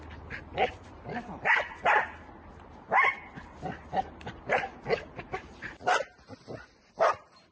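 Young Dutch Shepherd barking a string of short, sharp barks, irregularly spaced at about one or two a second. This is guard barking at a decoy's object in protection training.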